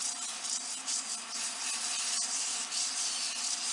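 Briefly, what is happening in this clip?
Sandpaper held by hand against a small wooden piece spinning on a wood lathe at low speed: a steady rasping hiss over the constant hum of the lathe's motor.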